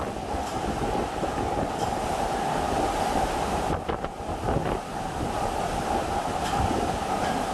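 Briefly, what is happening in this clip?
Category-4 Hurricane Laura's inner-core winds blowing hard and without letup, a dense rush with a steady howl running through it, the sound often likened to a freight train.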